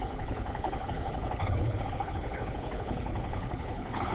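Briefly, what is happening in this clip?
A vehicle's engine running steadily while on the move.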